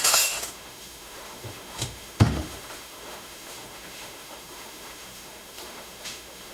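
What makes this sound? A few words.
measuring cup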